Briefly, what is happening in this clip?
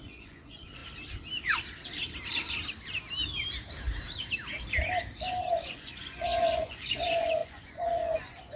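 A chorus of small birds chirping and twittering.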